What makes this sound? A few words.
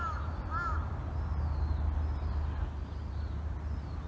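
crow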